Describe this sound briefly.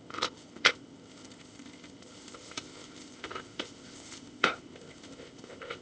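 Cast iron grill grates being greased by gloved hands on aluminium foil: scattered sharp clicks and knocks as the grate shifts on the table, over soft rubbing and foil rustle.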